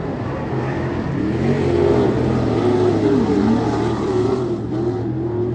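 Several dirt-track stock car engines running on the track at racing speed, their pitch falling and rising as they lift and get back on the throttle through the turns, loudest about one and a half to three and a half seconds in.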